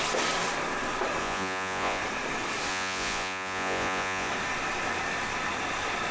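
Steady factory machinery hum with a few sharp knocks, the loudest near the end.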